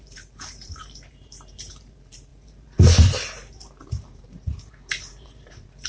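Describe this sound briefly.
Close-miked chewing and mouth clicks of someone eating rice and curry by hand, many small wet ticks.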